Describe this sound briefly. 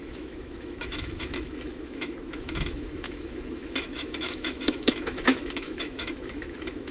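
Ride on a small vehicle: a steady hum with scattered rattling clicks over bumps.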